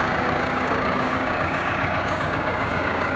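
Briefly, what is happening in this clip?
Massey Ferguson 385 tractor's four-cylinder diesel engine running steadily under load while pulling a potato planter through tilled soil.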